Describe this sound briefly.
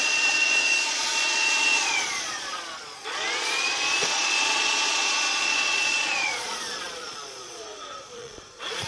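Handheld vacuum cleaner switched on, its motor running with a steady high whine as it sucks bugs off a ceiling.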